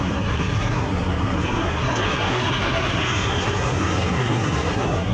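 Car moving along a snowy road: a steady low rumble of tyres and engine under a rushing noise that swells about halfway through.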